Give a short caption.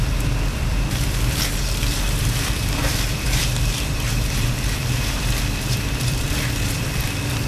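Gochujang-marinated pork belly sizzling on a foil-lined tray over a gas flame, stirred and pushed around with a plastic spatula.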